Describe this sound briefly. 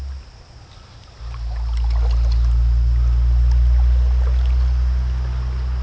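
Low, wavering rumble of wind buffeting an action-camera microphone, over faint river flow and a few light clicks.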